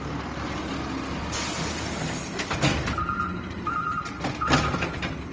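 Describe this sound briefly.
Natural-gas Peterbilt garbage truck with an Amrep automated side-loader arm running while the hydraulic arm grabs, lifts and dumps green-waste carts.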